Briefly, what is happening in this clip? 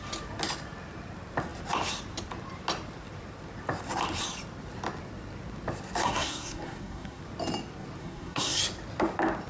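Muddler pressing and striking diced lime inside a metal cocktail shaker tin to press out the juice.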